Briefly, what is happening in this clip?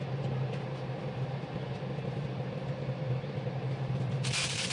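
Hands handling cake-decorating things over a steady low room hum.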